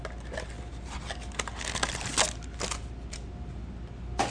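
Cardboard Panini Prizm blaster box being opened by hand and its wrapped card packs pulled out and set down: scattered rustles, taps and crinkles, with a brief swish about two seconds in and the loudest handling near the end.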